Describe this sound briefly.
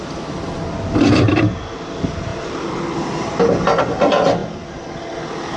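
Fire truck's diesel engine idling steadily.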